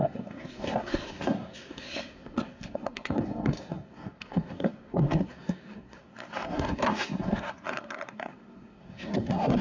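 Hands handling a wiring harness and plastic parts in a car's engine bay: irregular rustling, clicks and knocks as an LED grille's wiring harness is routed and connected.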